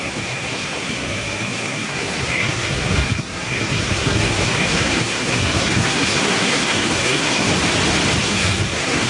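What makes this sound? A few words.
wind in trees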